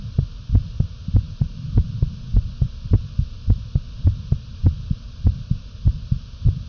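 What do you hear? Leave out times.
A person's heartbeat, fast and regular, over a low steady hum.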